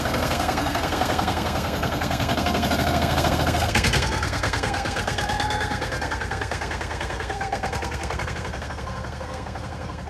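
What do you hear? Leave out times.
Mini tractor's diesel engine running under way with a rapid, even chugging while it pulls a loaded trolley.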